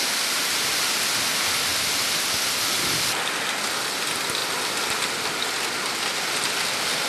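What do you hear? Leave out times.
Heavy hail falling, hailstones pelting the ground in a loud, steady, dense noise without letup.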